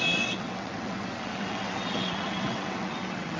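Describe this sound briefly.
Auto-rickshaw engine running and road noise heard from inside the open rickshaw cab in city traffic.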